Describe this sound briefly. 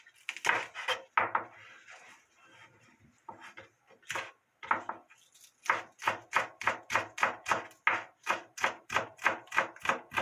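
Chef's knife slicing green onions on a bamboo cutting board.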